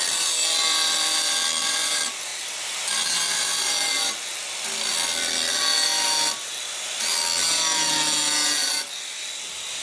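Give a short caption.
Angle grinder with a cut-off wheel cutting through a steel circular saw blade.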